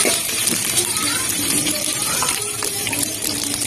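Garlic, onion and ginger sizzling in hot oil in a stainless steel pot, sautéing, with a few sharp clicks of a spatula stirring near the start.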